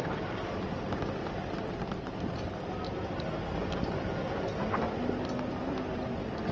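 Off-road vehicle driving over a rough, rutted dirt track: a steady engine and tyre noise with scattered knocks and rattles from stones and the bouncing body.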